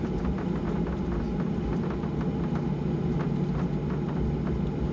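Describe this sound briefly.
Boeing 737-800's CFM56-7B turbofan engines heard from inside the cabin while taxiing: a steady, unbroken low drone and hum.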